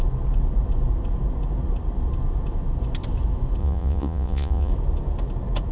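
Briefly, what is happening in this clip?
Car cabin noise while driving: a steady low rumble of engine and tyres, heard from inside the car, with a few faint scattered clicks.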